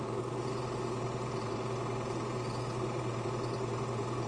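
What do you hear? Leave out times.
Film projector running while home movies are played back.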